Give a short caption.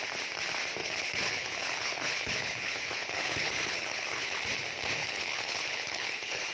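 Festival fireworks display: aerial shells and firecrackers going off in a dense barrage.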